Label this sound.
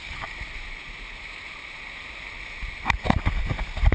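waterfall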